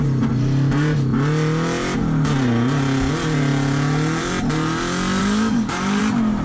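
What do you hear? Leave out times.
Drift car's engine heard from inside the cabin, revving up and down over and over as the throttle is worked through the slides, with tyres squealing.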